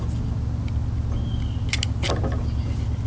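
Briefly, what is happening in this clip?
A steady low hum.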